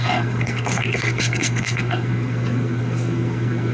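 A run of faint, short clicks and taps from a bottle of L'Oréal Infallible setting spray being handled, mostly in the first two seconds.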